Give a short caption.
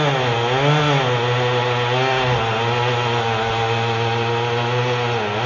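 Chainsaw cutting into the base of a red fir snag to fell it, the engine labouring under load with its pitch wavering up and down.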